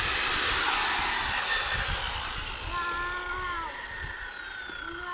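Handheld electric circular saw cutting through a wooden pallet board, running loud for about the first two seconds, then the blade spinning down with a falling whine as the noise fades.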